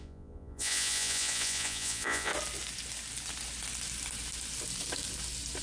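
Finely sliced ginger hitting hot olive oil in a stainless steel wok: the oil starts sizzling suddenly about half a second in and keeps frying steadily with small crackles. A single sharp clink sounds about a second and a half after the sizzle starts.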